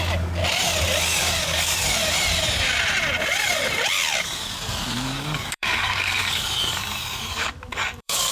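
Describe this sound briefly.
Makita electric drill boring into hardwood in several runs, the motor pitch sweeping up and down as the bit bites and eases.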